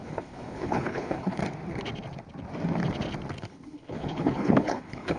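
Plastic sled towed over snow, hissing and scraping as it slides, with crunching footsteps in snow. The noise swells in surges about every two seconds.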